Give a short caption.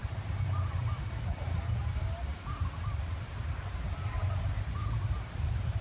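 Field ambience: a steady high-pitched insect trill, with faint scattered bird calls and a low rumble on the microphone.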